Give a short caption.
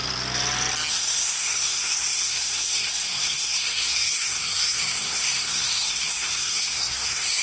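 Angle grinder grinding down a weld on a steel railroad switch point: a steady high whine with the rasp of the disc on the steel.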